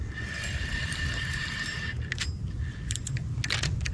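A few short, faint clicks from the fishing reel while a small bass is played on the line, over a low steady rumble.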